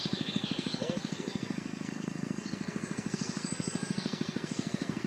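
A steady low throb of about twelve even pulses a second, like a small motor running, with birds chirping above it.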